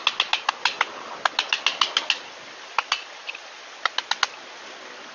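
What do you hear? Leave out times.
Wooden mallet striking a carving chisel into the wood of a standing tree.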